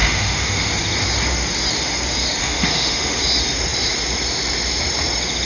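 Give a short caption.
A departing train's low rumble slowly fading into the distance.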